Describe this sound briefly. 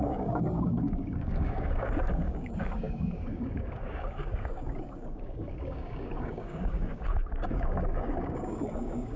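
A scuba diver breathing through a regulator, heard underwater.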